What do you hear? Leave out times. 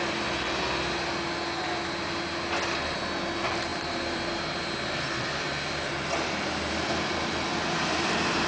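Diesel engines of large farm tractors running as they spread and pack chopped silage in a concrete bunker silo.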